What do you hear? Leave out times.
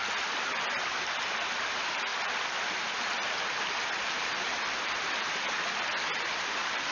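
Steady rush of a creek's running water, an even hiss with no change in level.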